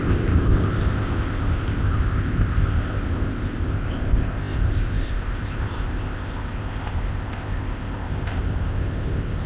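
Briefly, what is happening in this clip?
Street traffic: cars and motorbikes running along a town road, a steady engine rumble.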